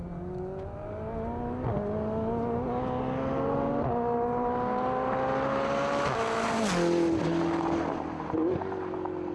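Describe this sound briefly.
Ferrari 488 GTB's twin-turbo V8 on an aftermarket Capristo exhaust, making two full-throttle acceleration runs and flybys. Each time the engine note climbs steadily.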